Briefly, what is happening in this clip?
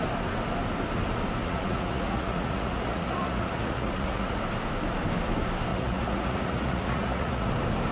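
Commuter electric train running on the track, heard from inside a car as a steady rumble.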